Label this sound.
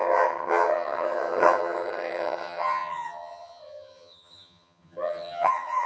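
dog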